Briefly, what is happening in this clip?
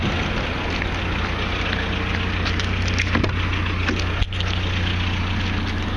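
A 1997 Chevrolet S10 pickup's engine idling steadily under a constant crackling rustle.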